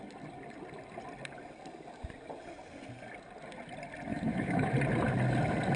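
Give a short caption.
Scuba diver breathing through a regulator underwater.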